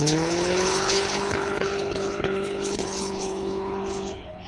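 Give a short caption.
BMW racing car's engine on a dirt track: the revs dip.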